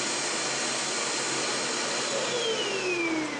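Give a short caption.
Housmile handheld UV-C vacuum cleaner switched on with a click.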